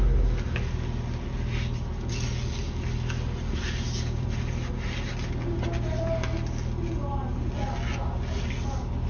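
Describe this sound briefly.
The top membrane of opaque heat-transfer paper being peeled away by hand, with a soft crackling rustle of film lifting from its backing.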